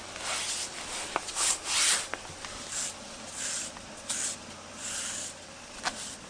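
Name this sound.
pet brush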